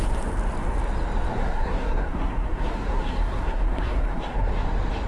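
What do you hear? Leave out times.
A steady rushing noise, heaviest in the low end.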